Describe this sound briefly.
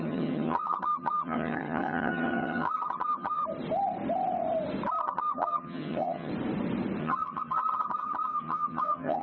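Zebra doves (perkutut) calling: bursts of quick, evenly repeated high coo notes, alternating with lower rolling, wavering coos over a steady noisy background.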